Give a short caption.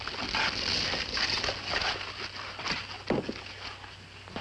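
Men grunting and breathing hard with effort.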